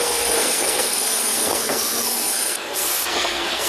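Cordless drill spinning a brass wire wheel brush against a stainless steel thermos, scrubbing off the powder coating: a steady high motor whine over a harsh scratching hiss, dipping briefly about three seconds in.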